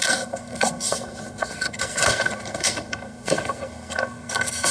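Hard plastic toy truck (Matchbox Rocky the Robot Truck) knocking and clicking as it is handled and turned over, with one louder knock about two seconds in.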